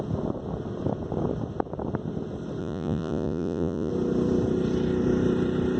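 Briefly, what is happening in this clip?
Wind rushing over the microphone while travelling along a road.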